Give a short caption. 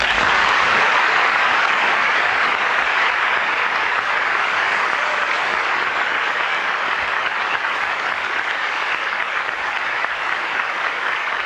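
Audience applauding after a classical guitar performance.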